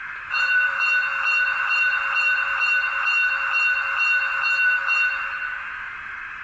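Locomotive bell sound (function F17) from the Zimo sound decoder in a Roco H0 model of a DB class 50 steam locomotive, played through the model's small loudspeaker. About eleven even bell strikes come at roughly two a second, starting about half a second in and ringing out after the last one, over a faint steady hiss.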